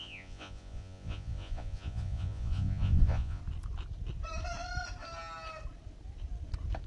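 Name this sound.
rooster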